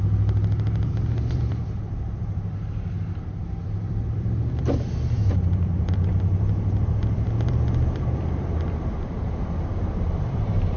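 Pickup truck's engine and road noise heard from inside the cab as it pulls away from a stop and gathers speed. The engine's low hum steps down in pitch a couple of times, about four and a half and seven and a half seconds in, as the transmission shifts up.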